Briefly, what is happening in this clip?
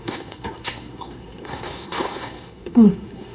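A person slurping and chewing thick udon noodles.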